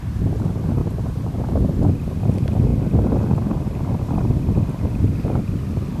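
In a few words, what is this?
wind noise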